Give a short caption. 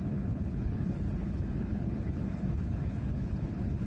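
Cabin noise of a Boeing 737-900ER landing, heard from a window seat: a steady low rumble of engines and airflow.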